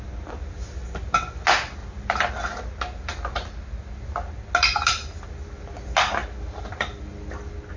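Irregular hard clinks and knocks of tools and parts being handled at the brake work. The loudest knock comes about one and a half seconds in, with a quick cluster of clinks around five seconds.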